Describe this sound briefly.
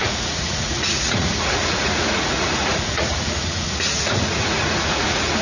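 Low-level palletizer and its roller infeed conveyor running.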